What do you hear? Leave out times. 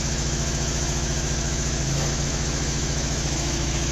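John Deere LX188 riding mower's 17 hp liquid-cooled V-twin running steadily, loud, just after a cold start.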